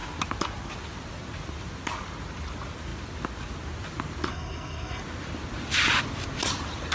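Tennis racket striking the ball on a serve: one sharp crack near the end, the loudest sound, followed about half a second later by a smaller knock. A few faint scattered clicks come earlier.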